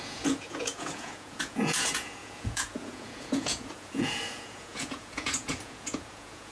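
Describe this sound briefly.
Small parts of a model locomotive being handled and fitted together by hand: irregular clicks, taps and rubbing.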